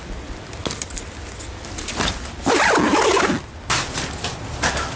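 Luggage zipper being pulled, the loudest stretch lasting nearly a second around the middle, among the knocks and rustling of bags being packed and a suitcase lid being handled.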